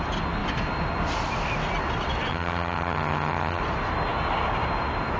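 Two coupled diesel-electric locomotives moving at low speed: a steady engine drone and rumble that grows slightly louder as they approach. A few brief higher sounds come through about one to two seconds in.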